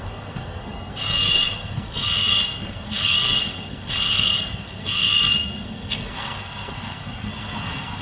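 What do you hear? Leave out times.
Sound decoder in an OO-scale Bachmann Class 66 model locomotive playing a diesel idling through its small speaker.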